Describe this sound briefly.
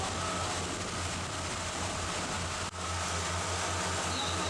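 Sightseeing riverboat's engine running steadily on board: a low, even drone with a faint steady whine above it and a hiss of wind and water.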